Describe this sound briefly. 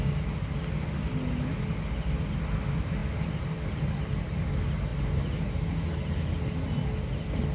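Steady low rumble of outdoor night background noise.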